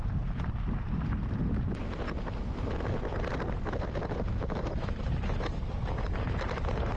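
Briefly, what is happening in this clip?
Loud wind rushing over the microphone and bicycle tyres rolling on a gravel road while riding.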